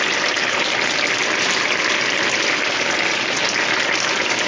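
Seafood paella broth and rice boiling rapidly on high heat in a cast iron skillet: a steady crackling, bubbling sizzle.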